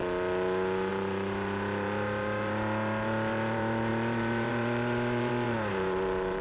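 Ford F-150's 2.7-litre EcoBoost V6 exhaust under steady acceleration, its note rising slowly in pitch. About six seconds in the pitch falls, and the sound stops abruptly just before the end.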